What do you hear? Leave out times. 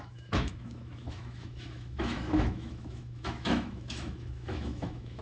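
Week-old Sphynx and Bambino kittens squeaking briefly while nursing, amid rustling and irregular soft knocks.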